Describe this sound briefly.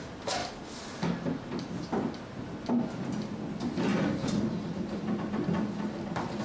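A metal frame being fitted onto the top edges of the glass panels of a collapsible glass terrarium: a series of irregular knocks, clicks and light scrapes of metal against glass.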